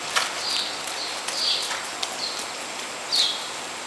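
Horse trotting on soft dirt arena footing, with short high chirps every half second or so and a couple of sharper knocks.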